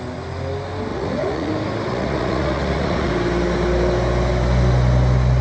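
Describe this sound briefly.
Diesel multiple-unit passenger train pulling away from the platform: its engines rise in pitch and loudness as it accelerates.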